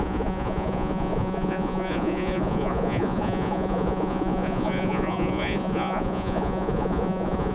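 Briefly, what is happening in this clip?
Steady cabin drone of a 1977 Volkswagen Kombi campervan's rear air-cooled flat-four engine and road noise, cruising at a constant speed on a highway.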